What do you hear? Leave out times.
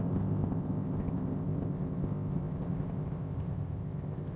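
BMW R nineT's air/oil-cooled boxer twin running steadily at cruising speed, mixed with wind and rain noise on the helmet microphone.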